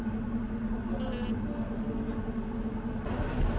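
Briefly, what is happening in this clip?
Tourist train heard from inside a wooden carriage: a steady low hum.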